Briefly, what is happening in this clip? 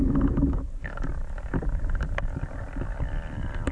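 Water sloshing and splashing around a waterproof action camera held at a river's surface.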